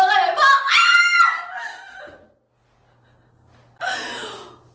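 Women laughing loudly with high-pitched shrieks for about two and a half seconds, then a short breathy burst of laughter about three and a half seconds in.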